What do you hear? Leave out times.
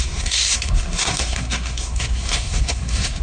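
Baseball cards being handled and flipped through by hand: irregular soft scrapes and light ticks of card stock sliding against card stock, with a couple of soft knocks.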